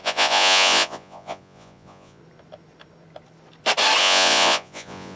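Power drill with a half-inch bit boring holes through a PVC pipe wall: two rasping bursts of about a second each, one near the start and one about three and a half seconds in.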